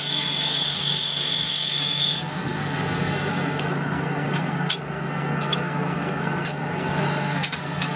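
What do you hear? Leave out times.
Wood lathe running with a steady hum while a gouge cuts into a spinning zelkova bowl blank: a hissing scrape that comes and goes in short passes, with a few light clicks in between.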